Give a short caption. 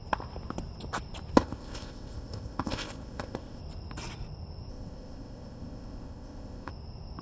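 Tennis rallies on an outdoor hard court: sharp pops of racket strikes and ball bounces in three bursts, with footsteps on the court between shots. Under them runs a steady high-pitched drone of night insects such as crickets.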